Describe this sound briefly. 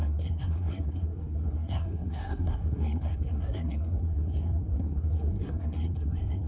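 A woman talking inside a car, over a loud, steady low rumble of road and engine noise in the cabin.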